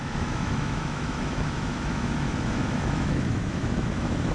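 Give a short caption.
Ducati Monster S4's liquid-cooled V-twin engine running under way, heard through heavy wind rush on a small camera mounted low on the bike. The engine note shifts as the revs change through the bends.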